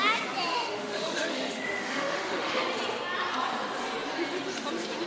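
Several people's voices chattering and calling out in a large indoor hall, a steady hubbub with short high calls scattered through it.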